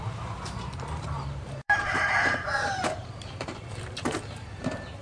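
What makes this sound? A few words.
rooster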